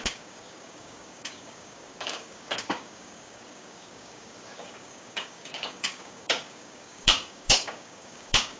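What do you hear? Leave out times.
Hand-tool clicks and taps from air-conditioner installation work at a window frame, scattered and irregular.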